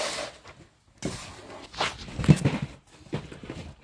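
Cardboard model-train boxes being handled and set down on a folding table: a brief rustle, then a few scattered knocks and taps, the loudest about two seconds in.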